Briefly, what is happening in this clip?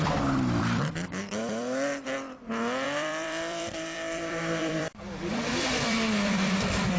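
Rally cars at full throttle on a closed road stage, engines revving up and dropping back again and again through gear changes, in several short clips that cut off abruptly.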